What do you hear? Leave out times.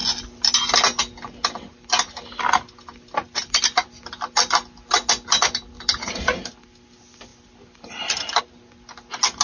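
Irregular clicks and taps of small hand tools and plastic and metal parts being picked up, set down and fitted onto a chainsaw's powerhead on a workbench, some in quick clusters. A faint steady hum runs underneath.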